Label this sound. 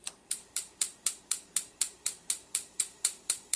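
stove igniter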